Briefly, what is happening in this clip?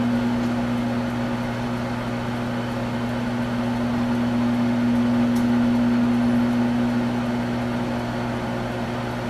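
Microwave oven running.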